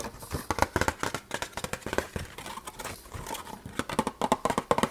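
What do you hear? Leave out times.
A cardboard box and its packaging being torn and crumpled by hand.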